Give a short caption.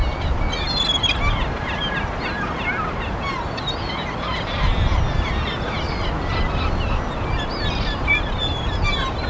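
Many small birds chirping and calling in quick, overlapping short notes over a low rumble.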